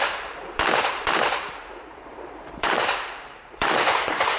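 Smith & Wesson M&P9 Pro 9 mm pistol being fired: sharp single shots and pairs with pauses between, each trailing off in echo, then several quicker, fainter shots near the end.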